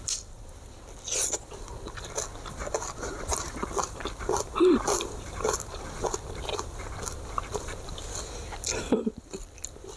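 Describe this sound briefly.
Close-miked eating: chewing with many sharp, crisp crunches as fried tilapia, rice and raw eggplant sambal are eaten by hand.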